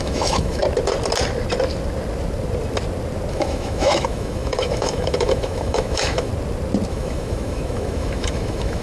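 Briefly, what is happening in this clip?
Airsoft rifle firing single shots: short sharp clicks at irregular intervals, some in quick clusters of two to four.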